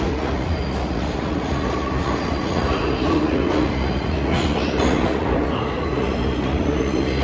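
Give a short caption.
New York City subway train running steadily on the track, with wheel-on-rail clatter and brief faint wheel squeals.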